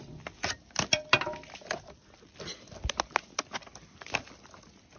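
Irregular knocks, clinks and clatters of an aluminium drink can being knocked about and tipped over on a wooden table by a hand puppet.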